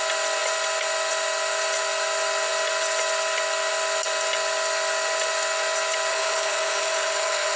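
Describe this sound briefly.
Old microwave oven running with a steady electrical hum of several tones held together. A few sharp crackles stand out.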